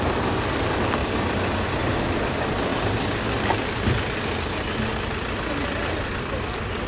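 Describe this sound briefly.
Utility truck's engine idling with a steady low rumble.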